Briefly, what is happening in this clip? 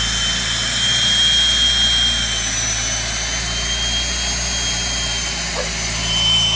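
Farm tractor engine running steadily while it pulls a two-row corn planter through a field, with a steady high whine that wavers slightly in pitch.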